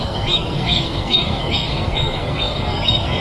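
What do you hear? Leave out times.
Birdsong: rapid series of high chirps and trills, repeating almost without pause, over a steady low background noise.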